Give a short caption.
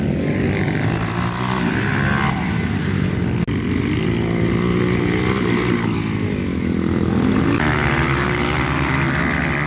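Several motocross dirt bikes racing, their engines revving up and down as the riders work the throttle through the turns. The rising and falling engine notes overlap.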